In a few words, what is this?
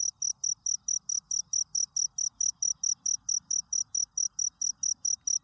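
cricket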